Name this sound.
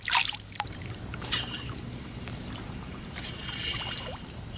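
water splashing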